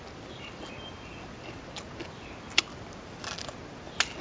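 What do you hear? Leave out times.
Close-up crisp crunching and chewing of raw lettuce leaves.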